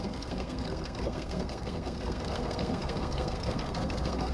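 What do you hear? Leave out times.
Small steam boat engine running steadily, with a rapid, even ticking from its moving parts. The owner is unsure whether this tick is normal and says it lessens the longer the engine runs on the water.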